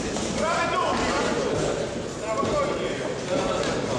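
Voices shouting in a large sports hall during an amateur boxing bout, with a few dull thuds from the boxers' feet and gloves in the ring.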